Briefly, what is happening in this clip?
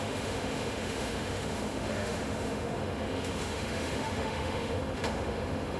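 Steady rumbling machinery noise in a steel fabrication shop.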